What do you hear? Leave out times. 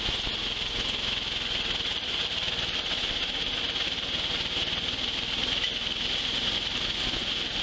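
Dry coffee huller running steadily while it hulls a hopper-load of dried coffee. The sound is a continuous, even mechanical whirring with a constant hiss over a low hum.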